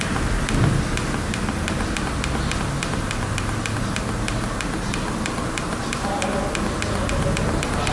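Evenly spaced clicks, about three a second, from a 7-inch e-book reader as its menu list scrolls one entry per click, over a low background rumble.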